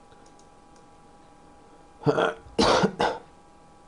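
A person coughing three times in quick succession, starting a little past two seconds in, the middle cough the loudest.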